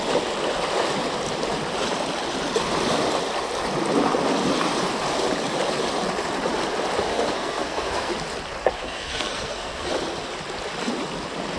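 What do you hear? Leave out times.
Small sea waves washing and splashing against the boulders of a rock breakwater, surging louder now and then, with wind buffeting the microphone.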